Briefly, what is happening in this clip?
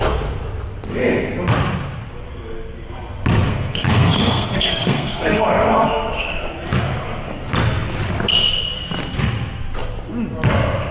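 Basketball bouncing and thudding on a hardwood gym floor during play, with short sneaker squeaks and brief voices of the players.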